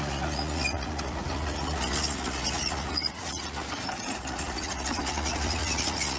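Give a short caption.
Heavy diesel earthmoving machinery running. The low engine rumble drops away and comes back several times as the load changes, with a few brief metallic knocks.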